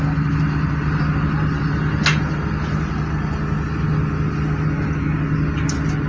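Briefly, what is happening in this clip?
Steady low mechanical hum with an even drone, broken by a few brief sharp clicks.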